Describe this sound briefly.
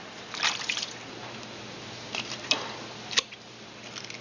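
A steel cleaver knocking and scraping on a wet wooden chopping block as a whole milkfish is handled on it, with a handful of sharp separate knocks and wet, splashy sounds between them. A low steady hum runs underneath.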